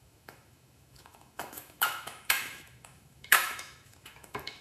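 Small plastic squeeze bottle of purple paint being squeezed onto slime, giving several short squirts, the loudest about two and three and a half seconds in.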